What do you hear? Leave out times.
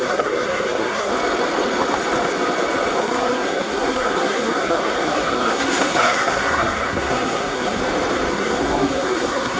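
Ridable miniature railway work train running steadily along its track: the locomotive and wheels on the rails.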